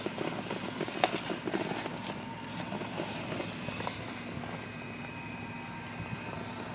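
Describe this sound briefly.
Axial XR10 rock crawlers' small electric motors whining quietly as they creep over rocks, with occasional knocks as tyres and chassis bump against the stones.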